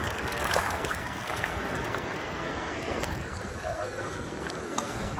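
Shallow sea water swishing and lapping around a person wading through it waist-deep, a steady rush with small splashes throughout, with some wind on the microphone.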